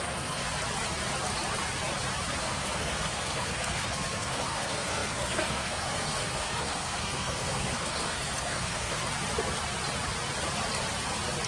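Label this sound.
rain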